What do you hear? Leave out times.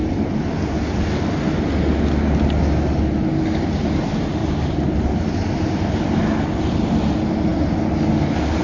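Passenger hovercraft running at speed across open water, its twin ducted propellers and engines giving a steady drone, mixed with wind rumbling on the microphone.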